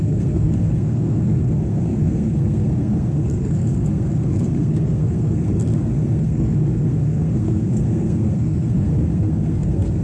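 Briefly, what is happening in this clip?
Steady low rumble of a Boeing 777-300ER airliner heard from inside the passenger cabin in flight: its GE90 turbofan engines and the airflow over the fuselage, holding constant.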